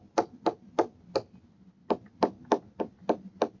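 Stylus tip tapping on a tablet's glass screen with each pen stroke of handwriting: a quick, uneven run of sharp taps, about four a second, with a short pause about one and a half seconds in.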